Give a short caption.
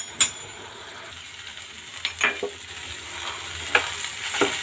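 A steel spoon stirring cauliflower, peas and potato in a kadhai, with repeated sharp knocks and scrapes against the pan.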